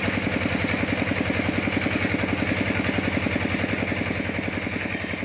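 An engine idling steadily with a fast, even chugging beat, easing off slightly near the end.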